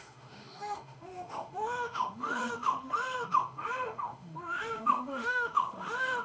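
Newborn baby crying soon after delivery: short, rhythmic wails about two a second, starting weakly about a second in and growing louder.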